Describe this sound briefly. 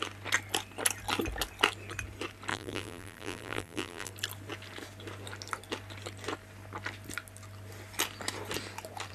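Close-miked biting and chewing of crispy pan-fried vegetable dumplings: a steady run of small crunches and mouth clicks.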